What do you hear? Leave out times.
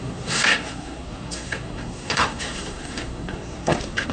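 A chef's knife slicing apple quarters on a plastic cutting board.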